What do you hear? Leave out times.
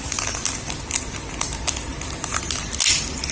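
Shell of a soft-boiled egg crackling and snapping as fingers break and peel it open.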